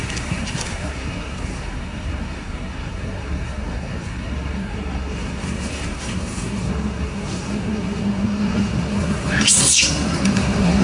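A steady low motor hum, building louder near the end, with one brief high, wavering squeal about nine and a half seconds in.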